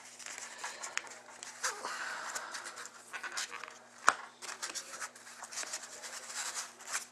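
Hands working open a small cardboard box of hockey trading cards: scraping and rubbing of cardboard with scattered light clicks and taps, one sharp click about four seconds in, as the cards are worked loose from the box.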